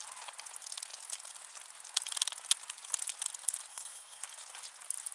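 Close-miked chewing with the lips closed: a mouthful of food worked in the mouth, giving irregular quick wet clicks and smacks, busier about two seconds in and again near the end.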